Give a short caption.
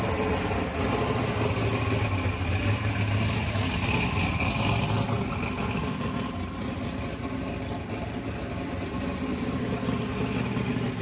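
Engine of a blue New Edge Ford Mustang drag-radial race car running loudly at idle, with some revving.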